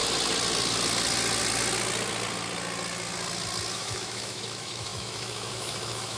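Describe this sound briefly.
Sonalika Sikander 750 tractor's diesel engine running steadily under load as it pulls a disc harrow through tilled soil.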